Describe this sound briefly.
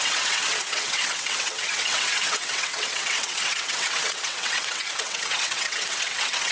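Many small plastic balls clattering continuously through a large Lego ball-transport machine, rolling, dropping and knocking on Lego parts in a dense, steady patter like rain.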